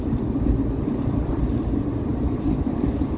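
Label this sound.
engine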